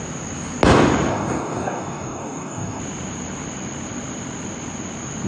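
A single loud bang about half a second in, echoing away over the next second, over a steady high chirring of crickets.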